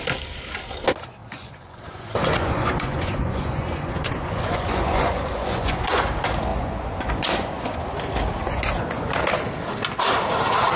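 Skateboard wheels rolling on hard ground, broken by a string of sharp clacks as the board hits the ground, the loudest about a second in. The rolling dies down briefly around one and a half seconds in, then picks up again.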